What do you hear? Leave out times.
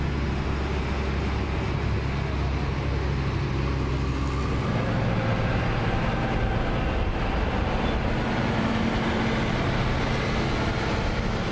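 Diesel engines of New Holland combine harvesters driving past in convoy: a loud, steady low engine drone.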